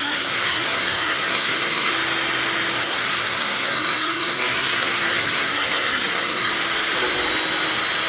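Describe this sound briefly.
Harbor Freight electric chipper shredder running with a steady high whine over a hiss, chewing thin carob clippings as they are pushed into the hopper.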